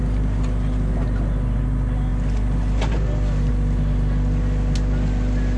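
Excavator's diesel engine running steadily at a constant pitch, heard from inside the cab, with a couple of short clicks as the boom moves.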